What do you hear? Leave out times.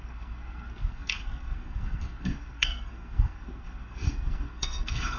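Spoons and forks clinking and scraping against a plate and a plastic bowl while eating, in short irregular clicks.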